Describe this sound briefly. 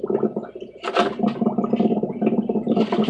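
Aquarium water sloshing and dripping as it is stirred, with irregular clicks and knocks of handling over a steady hum.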